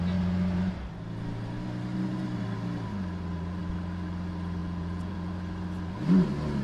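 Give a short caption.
Lamborghini Sián FKP 37's V12 engine idling steadily.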